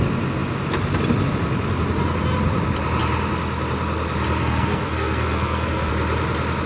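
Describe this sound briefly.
JCB 3DX backhoe loader's diesel engine running steadily under load as the backhoe digs and dumps soil.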